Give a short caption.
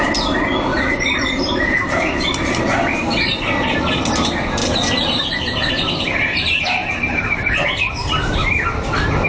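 White-rumped shama singing: a near-continuous stream of short whistled and chirping notes, some sliding up or down in pitch.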